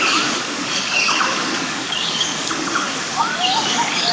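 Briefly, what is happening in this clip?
A chorus of many birds chirping and calling together in quick, overlapping short notes.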